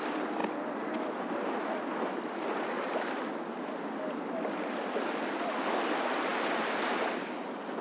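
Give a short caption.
Small waves washing onto a sandy beach.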